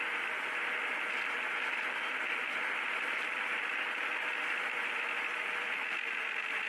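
Steady road noise inside a moving car's cabin: tyres on the road and the engine running, with a faint steady hum.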